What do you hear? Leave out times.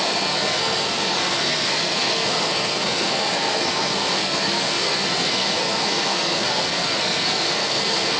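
Steady, loud jet noise from an Airbus A320 standing at the gate: an even rush of air with a constant whine on top, neither rising nor falling.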